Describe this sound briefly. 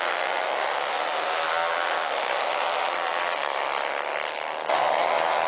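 Several 150 cc kart engines running hard in a race, a busy overlapping buzz that wavers in pitch as the drivers rev and lift.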